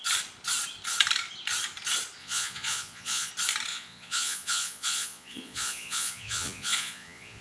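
Aerosol spray paint can being shaken, its mixing ball rattling in short, even strokes about two to three times a second.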